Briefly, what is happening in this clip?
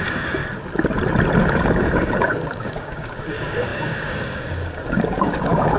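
Scuba breathing through a demand regulator, heard underwater.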